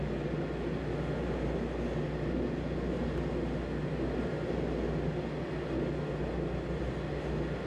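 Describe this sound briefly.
Breddo 300-gallon high-shear liquefier running, its 75 hp side-mounted motor driving the bottom impeller. It makes a steady mechanical running noise with a low hum and no change in speed.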